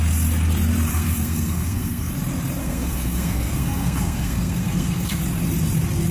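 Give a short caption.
Gas welding torch flame hissing as aluminium filler rod is melted into an alloy wheel rim.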